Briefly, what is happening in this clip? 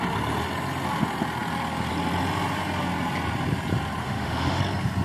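Kubota M6040 tractor's four-cylinder diesel engine running steadily under load as it works the field, with a wavering whine above the engine note.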